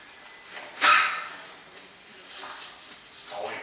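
A man blowing his nose hard into a tissue: one sudden loud honk about a second in that fades quickly.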